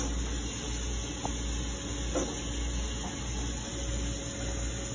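Steady low hiss with a faint low hum underneath, broken only by two faint light ticks.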